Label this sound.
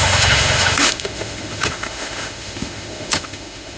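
knocking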